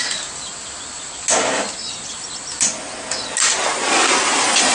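Handheld gas torch being lit: three sharp igniter clicks, then from about three and a half seconds in a steady hiss of gas and flame that grows louder.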